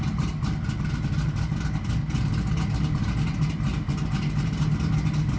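1995 Pontiac Trans Am's LT1 V8, fitted with an aftermarket TPIS camshaft, idling steadily through its exhaust just after a cold start.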